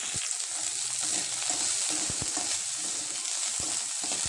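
Shallots, curry leaves and dried red chillies sizzling in hot oil in a kadai, with a steady hiss, while a metal ladle stirs them and scrapes and knocks against the pan a few times.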